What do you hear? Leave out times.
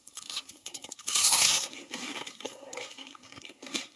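Close-miked eating of spaghetti in meat sauce: wet chewing and lip smacks with sharp clicks, louder in a few bites.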